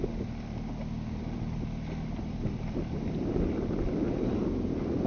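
Outboard motor of an inflatable safety boat running steadily at low speed, with wind noise on the microphone and choppy water against the hull.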